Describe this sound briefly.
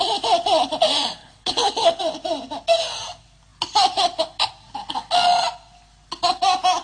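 A baby laughing in rapid, high-pitched bursts: five runs of giggling belly laughs with short breaks between them.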